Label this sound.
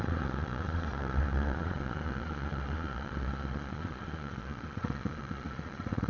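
motorcycle engine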